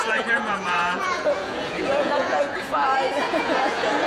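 Several people chatting over one another, the hubbub of a group conversation in a large room.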